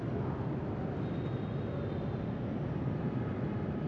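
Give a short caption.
Dense city motorbike traffic at an intersection: many scooters idling and passing in a steady rumble.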